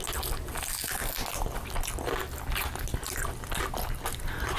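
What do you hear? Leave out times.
Close-miked eating: two people biting and chewing chicken, rice and curry eaten by hand. There is a steady stream of quick wet clicks and smacks throughout.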